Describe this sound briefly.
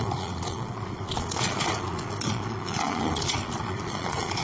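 Hands opening a cardboard shipping box and pulling at its packing tape: scattered crackles, scrapes and light taps of cardboard.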